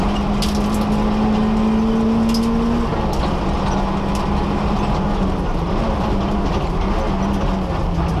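Citroën AX rally car's four-cylinder engine heard from inside the cabin under hard driving on a stage: the engine note holds and climbs slightly, drops suddenly about two and a half seconds in, then wavers up and down. A few sharp clicks come through over the engine and road noise.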